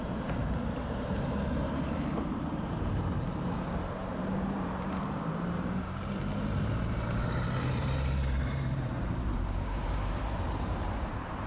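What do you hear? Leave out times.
City street traffic heard from a moving bicycle: a steady wash of passing cars.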